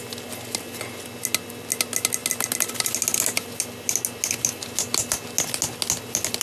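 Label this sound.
hand rubbing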